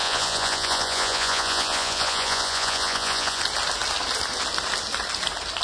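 Audience applause: dense, steady clapping that begins to die down near the end.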